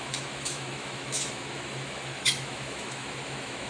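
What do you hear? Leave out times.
Snow crab legs being eaten: a dozen or so short, sharp clicks and snaps from the shells and from chewing and sucking, at irregular intervals, over a steady low hum.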